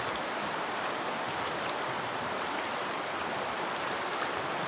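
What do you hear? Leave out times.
Mountain river rushing steadily, an even unbroken water noise, with a few sharp clicks now and then.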